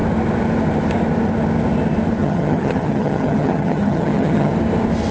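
A steady low hum and rumble of heavy rail machinery, with a few faint clicks.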